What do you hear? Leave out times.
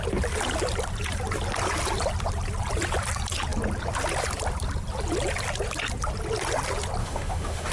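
Kayak paddling: the paddle blades dip and pull, and water drips and splashes off them in an irregular run of small splashes, over a steady low rumble.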